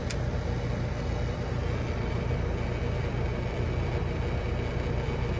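Trane 5-ton heat pump outdoor unit running with a steady low hum from its compressor, still starting and running on a run capacitor with no capacitance, carried by its start capacitor. A single sharp click about a third of a second in.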